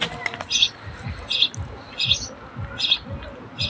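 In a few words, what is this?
bird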